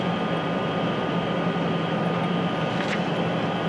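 Steady low background hum with a thin steady tone above it, and a sharp click of glassware about three seconds in as a glass pipette and sample tube are handled.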